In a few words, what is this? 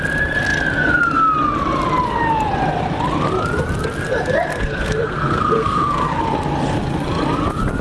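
siren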